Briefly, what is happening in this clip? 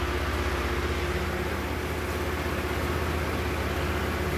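Tractor engine running steadily under load, heard from the driver's seat, as it pulls and drives a rotary hay tedder.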